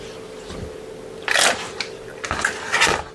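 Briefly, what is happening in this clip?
Several brief rustling and handling noises.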